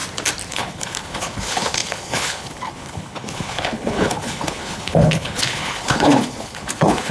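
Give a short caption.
Micro mini sheepadoodle puppies playing and mouthing toys on a blanket: scattered scratching, rustling and small clicks.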